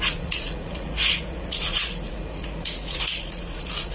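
Vegetable peeler scraping the skin off an apple: a run of short, irregular strokes of the blade.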